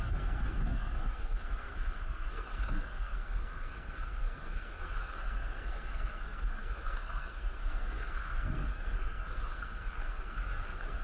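Paddling an inflatable two-person Intex Explorer kayak: the paddle dips into lake water with a few soft splashes, and water washes along the hull. Steady wind rumble on the microphone runs underneath.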